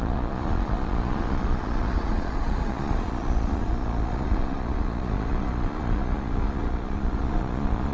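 Carbureted motorcycle engine running steadily while riding at a constant speed, with wind and road noise over it.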